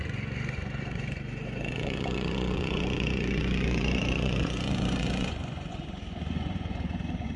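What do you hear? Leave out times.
Coleman KT196 go-kart's 196cc single-cylinder engine running as the kart drives around a dirt track, its pitch rising and falling with the throttle.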